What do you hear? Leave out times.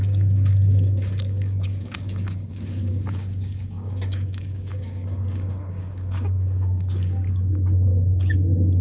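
Newborn puppies suckling milk from a small nursing bottle.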